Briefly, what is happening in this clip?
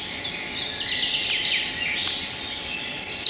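Woodland songbirds singing.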